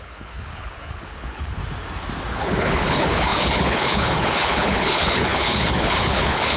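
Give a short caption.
ScotRail electric multiple unit passing.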